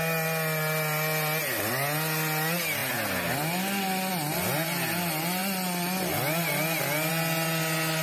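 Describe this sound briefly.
Stihl MS 881 chainsaw, a 121.6 cc two-stroke, running at full throttle while cutting teak wood; its pitch sags again and again as the engine is pulled down in the cut.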